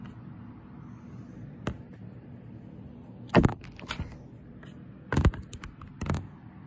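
Several sharp knocks and clicks in short clusters, one just before two seconds in, more about halfway through and near the end, over a low steady hum.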